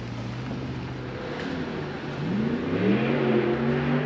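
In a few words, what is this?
jeep engine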